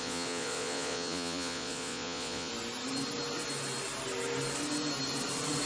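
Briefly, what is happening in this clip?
Bissell Helix vacuum cleaner running over a shag rug: a steady motor hum and suction rush whose pitch wavers slightly as it is pushed back and forth.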